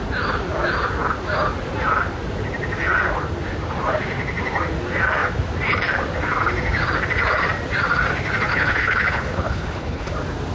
Some frogs as I recorded them on Sunday the 3rd of April 2022 at the park of Athalassa in Nicosia, Cyprus.
Some voices can be heard at the background, such as children playing etc.
Recorded with the iphone xs and the just press record app.
afternoon, Spring, ambient-sound, Cyprus, park, field-recording